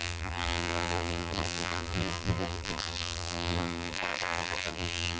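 Sheets of paper rustling and sliding on a table as a drawn-on sheet is moved away and a blank sheet is laid down. There are a few light taps, and the loudest rustle comes about four seconds in.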